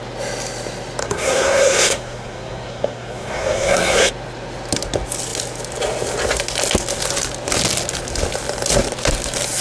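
Plastic shrink-wrap being slit with a blade and torn off a sealed cardboard box: two long tearing rips in the first four seconds, then crinkling and rustling of the plastic as it is pulled away.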